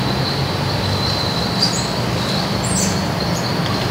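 Outdoor ambience with a steady high insect drone. A few short, high chirps come about two and three seconds in.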